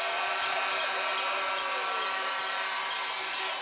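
Arena goal horn sounding one long, steady chord over crowd cheering, signalling a home-team goal; it stops just before the end.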